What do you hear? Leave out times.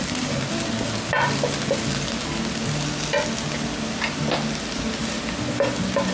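Diced onion frying in oil in a nonstick frying pan, sizzling steadily while a wooden spatula stirs and taps against the pan.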